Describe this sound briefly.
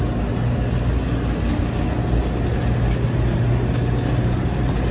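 Steady low machinery hum of the shop's background, with a few faint ticks.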